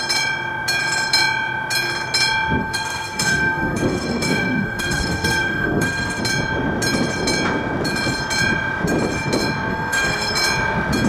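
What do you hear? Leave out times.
A level-crossing warning bell rings in rapid, regular strokes. A passenger train comes up and runs over the crossing.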